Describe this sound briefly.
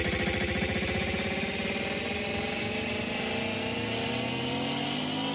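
Hard techno build-up.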